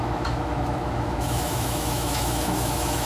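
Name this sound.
water tap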